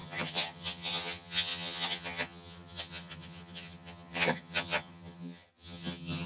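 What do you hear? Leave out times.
Unboxing handling sounds: sharp taps and clicks of hands on plastic and cardboard packaging.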